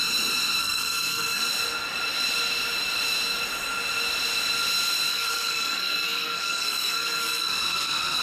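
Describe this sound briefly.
Steady high-pitched turbine whine of aircraft on the ramp, a set of even, constant tones.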